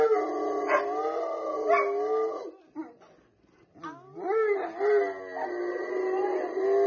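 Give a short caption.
Rottweiler howling.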